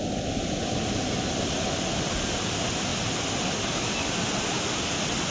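Waterfall pouring over a rock ledge into a shallow pool, heard close up: a steady, loud rush of falling and splashing water.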